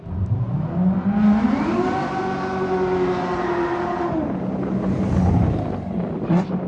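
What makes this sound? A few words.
car engine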